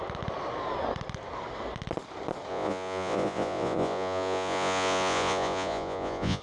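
Aerial firework shells bursting: sharp bangs at uneven intervals, some single and some in quick clusters, with a run of them about half a second in, another around three and a half seconds in, and another near the end. A steady hiss fills the gaps between them.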